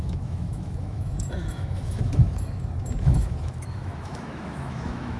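Low rumble of a moving car heard from inside the cabin, with scattered small clicks and two louder thumps near the middle; it fades into a lighter hiss near the end.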